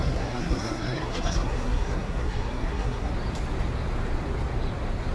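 Steady outdoor background noise, low and even, with a few faint bird chirps about a second in.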